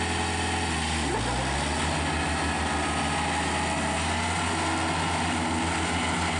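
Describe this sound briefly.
Kubota B2710 compact tractor's three-cylinder diesel engine running steadily as the tractor drives and mows with its belly mower deck.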